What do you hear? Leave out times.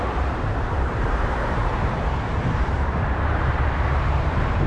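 Car driving along a road: steady road and wind noise, a low rumble under a rushing hiss that swells and eases a little a few times.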